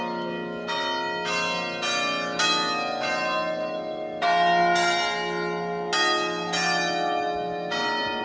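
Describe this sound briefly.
Bells struck in a long, irregular run of notes, each note ringing on and decaying, with low hum tones sustained underneath.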